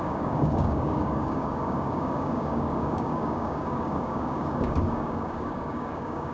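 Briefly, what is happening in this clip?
Steady in-cabin engine and road noise of a Buick Regal with a supercharged 3.8-litre V6, cruising at an even speed.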